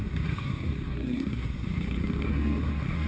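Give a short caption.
Pit bike engine rising and falling in pitch again and again as the rider opens and closes the throttle on a dirt trail.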